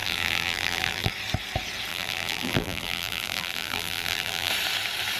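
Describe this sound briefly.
Washed rice and browned vermicelli sizzling in hot ghee in a pot as they are stirred.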